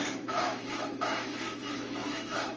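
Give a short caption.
Irregular scraping and rubbing strokes from kitchen work at the stove, several soft ones spread through, over a low steady hum.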